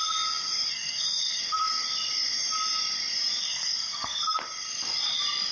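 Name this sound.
insects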